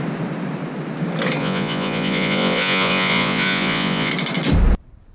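Ebikeling 1200 W direct-drive hub motor spinning the wheel under power on its first test, with a rapid ratcheting click from the freewheel. It starts about a second in, grows louder, and cuts off near the end.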